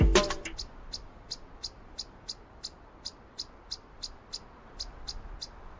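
A baby chipmunk chirping: a steady run of short, high, tiny-sounding chips, about three a second.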